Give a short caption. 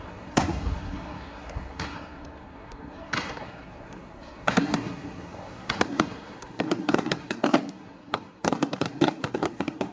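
Daytime aerial fireworks bursting.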